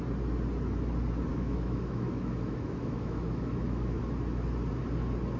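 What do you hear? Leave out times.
Steady low rumble of background noise, with a few faint clicks.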